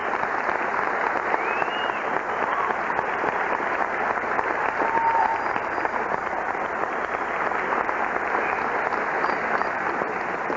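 Audience applauding steadily, with a few brief cheers over the clapping; the applause fades away near the end.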